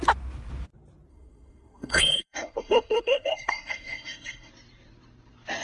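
A brief ringing chime, then a run of quick, short laughing bursts that rise and fall in pitch for about a second and a half.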